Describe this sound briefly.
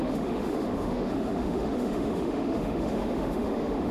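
Moscow metro train running at speed through a tunnel, heard from inside a passenger car: a loud, steady rumble of wheels on rails and the car in motion.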